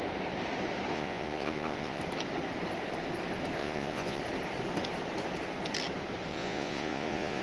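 Electric RC scale crawler truck driving through dry grass and twigs: a steady, even drivetrain noise with a few light ticks and snaps of brush, the loudest about six seconds in.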